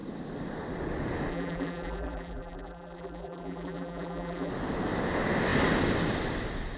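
Ocean surf breaking and washing up a sand beach in two swells, a smaller one about half a second in and a louder one later.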